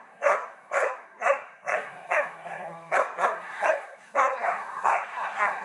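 Small dog barking over and over, about two barks a second, in an excited play attack.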